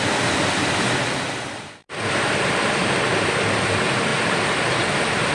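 Steady rush of a flood-swollen river running fast over rapids and debris, with a brief silent gap about two seconds in.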